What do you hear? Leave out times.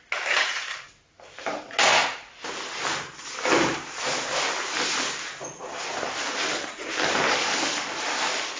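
Rustling of a black nylon photographic changing bag as hands work inside it.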